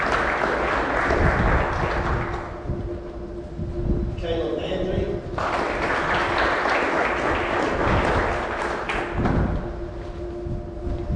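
Audience clapping in a large hall, two rounds of applause with a short break about four seconds in, over a steady hum.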